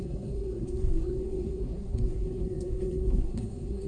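Airbus A320-family airliner rolling along the runway just after touchdown, its ground spoilers up, heard inside the cabin: a low rumble from the wheels and engines with a steady hum on one pitch and a few faint ticks and rattles.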